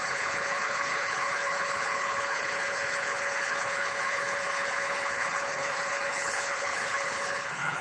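HO scale model train running on the layout: a steady hum of the motor and wheels on the track with a few faint steady tones. About seven and a half seconds in, the sound changes and a lower rumble comes in.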